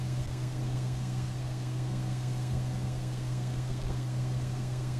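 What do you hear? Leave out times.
Mercury 50 hp four-stroke CommandThrust outboard running at a steady speed, a constant-pitch hum that does not change, over a steady rush of wind and water noise from the boat moving underway.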